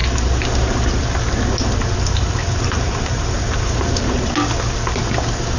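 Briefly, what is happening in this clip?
Chicken thigh pieces in an egg-white and cornstarch coating sizzling in hot oil in a skillet, a steady frying hiss with scattered crackles and pops as more pieces are laid into the pan.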